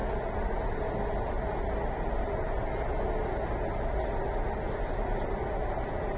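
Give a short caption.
MTR East Rail Line R-Train running at speed, heard from inside the passenger car: a loud, steady rumble of wheels and running gear that stays even throughout.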